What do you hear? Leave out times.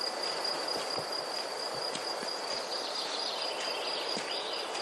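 Outdoor pine-wood ambience: a steady high-pitched insect trill over a continuous rustling hiss.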